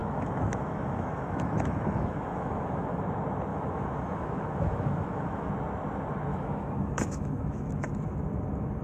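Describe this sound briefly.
Steady low rumble of road and engine noise from a moving car, with a few faint ticks.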